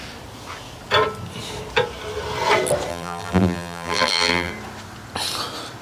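Scattered knocks and scrapes of something being handled. About three and a half seconds in there is a sharp knock followed by a brief ringing tone, and just after it comes the loudest sound, a short scrape.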